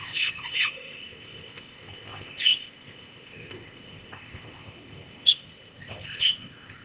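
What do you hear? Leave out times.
Budgerigars chirping and squawking in an aviary: short sharp calls at irregular intervals over a faint steady chatter.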